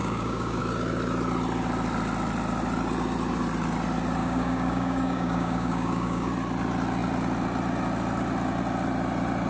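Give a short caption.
Diesel engines of a Mahindra B 275 DI three-cylinder tractor and a JCB 3DX backhoe loader idling steadily.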